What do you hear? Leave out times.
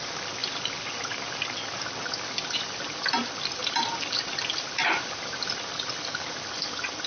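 Corn fritters deep-frying in hot oil: a steady sizzle with scattered pops and crackles.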